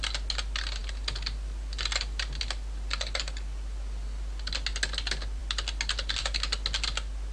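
Computer keyboard typing in quick runs of keystrokes with short gaps, and a longer pause about three and a half seconds in.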